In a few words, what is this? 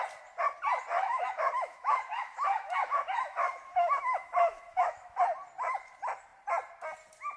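dog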